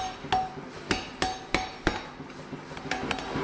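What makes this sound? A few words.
power hammer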